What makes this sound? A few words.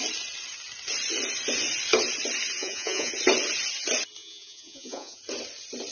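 frying food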